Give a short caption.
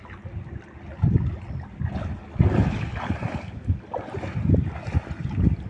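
Water sloshing and splashing in irregular surges as a person wades through knee-deep river water, dragging a heavy body along the surface.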